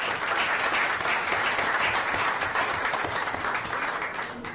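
Audience applauding, many pairs of hands clapping at once, dying away near the end.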